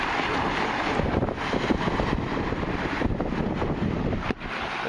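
Steady rushing of wind on the microphone mixed with surf at the shoreline, dipping sharply about four and a half seconds in.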